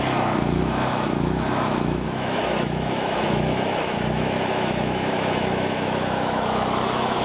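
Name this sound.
generator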